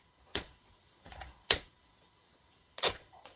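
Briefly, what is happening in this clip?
Sharp hard-plastic clicks from a 3-liter Funko Soda bottle as it is pressed down to open it.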